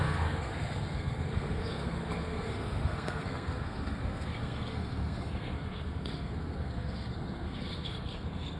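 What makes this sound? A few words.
vehicle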